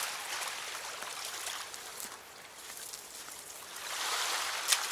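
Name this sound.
river water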